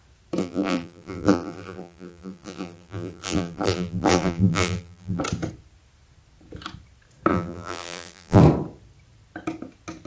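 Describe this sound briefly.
Skateboard truck hardware being tightened with a ratcheting skate tool: irregular bursts of sharp clicks and metallic knocks as the tool turns and the truck and deck are handled.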